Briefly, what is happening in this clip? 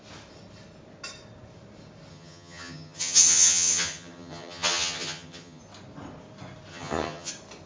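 Copper pipe being worked in a hand-lever pipe bender.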